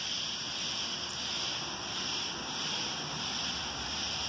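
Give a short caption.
A steady chorus of night insects trilling in an even pulse.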